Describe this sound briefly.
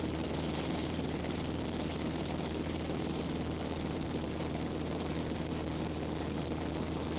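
Cessna 182's piston engine and propeller running steadily in flight, heard inside the cabin: a constant low hum under an even hiss, with no change in pitch.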